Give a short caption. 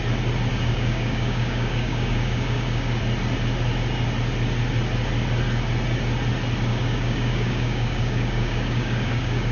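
Steady low mechanical hum with a constant hiss over it.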